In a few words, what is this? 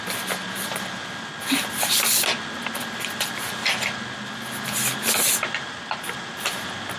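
paper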